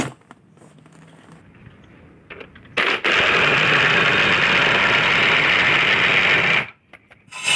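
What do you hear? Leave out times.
Hand tools working on a Perodua Myvi's front strut mounting: many short metallic clicks and clinks of a spanner on the strut-top nut.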